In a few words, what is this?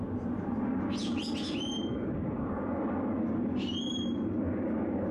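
jet aircraft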